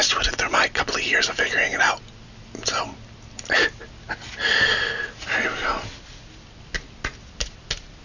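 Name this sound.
finger snap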